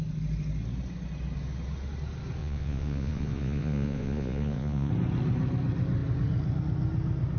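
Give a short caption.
Sports car engines running at low speed as the cars pull out and drive off, a deep steady engine note for most of the stretch.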